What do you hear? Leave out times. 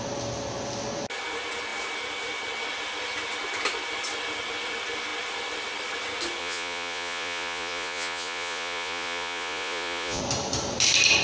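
Steady whirr of a coal forge's air blower.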